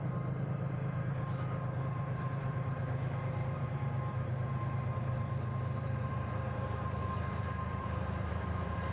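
Diesel-electric locomotives (GE ES44ACs) on a loaded coal train, their engines working under load with a steady low drone and a steady higher tone above it.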